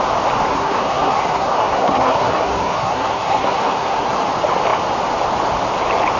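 Shallow river water flowing over stones, a steady even sound.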